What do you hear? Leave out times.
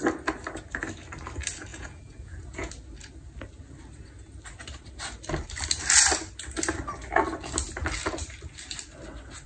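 Bichon puppy nosing and pushing a plastic egg-shaped kibble-dispensing toy across the floor: irregular clicks and knocks of the plastic toy.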